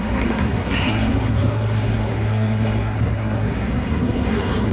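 A steady, low mechanical hum of a motor running, holding one even pitch, with a few faint light clicks over it.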